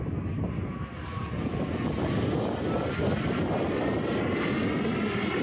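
Harlock-RC Viper model jet flying a pass, its engine giving a loud steady rush with a whining tone that slides in pitch as it goes by.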